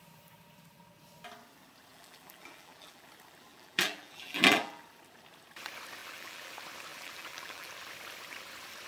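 Two loud, short sounds in quick succession about three and a half seconds in. About five and a half seconds in, pangas fish curry starts simmering in a large metal pot, a steady bubbling hiss that cuts off shortly before the end.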